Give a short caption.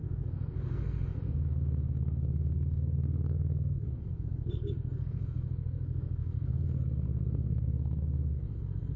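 Yamaha MT-07's 689 cc parallel-twin engine running as the bike rides through town traffic, the engine note rising and falling with the throttle.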